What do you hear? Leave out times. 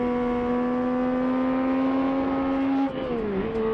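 Yamaha Tracer 900's three-cylinder engine through an Akrapovic full titanium exhaust, heard on board at highway speed.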